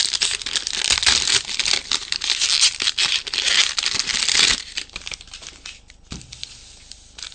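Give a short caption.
Plastic cello-pack wrappers of Mosaic football cards being torn open and crinkled.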